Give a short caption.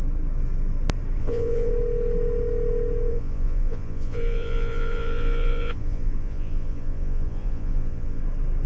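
Outgoing phone call ringing out.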